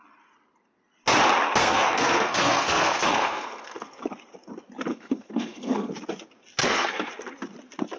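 Gunfire picked up by a home security camera's microphone. A rapid volley of about six loud shots starts about a second in, trails off into scattered smaller cracks, and one more loud shot comes about six and a half seconds in.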